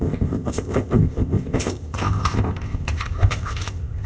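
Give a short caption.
A vinyl decal on transfer tape rubbed down through its backing paper against a cutting mat: irregular scratchy rubbing and small clicks. Later the plastic transfer sheet crinkles as it is picked up and handled, with sparser ticks.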